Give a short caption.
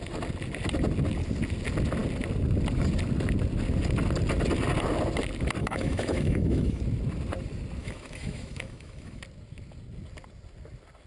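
Hardtail mountain bike descending a rough dirt trail.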